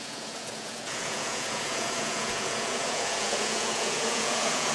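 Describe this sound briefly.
N gauge model steam locomotive running along the track: a steady rushing hiss of its motor and wheels on the rails, which jumps in level abruptly a few times.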